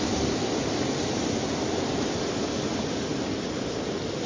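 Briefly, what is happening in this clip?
Ocean surf breaking and washing among rocks.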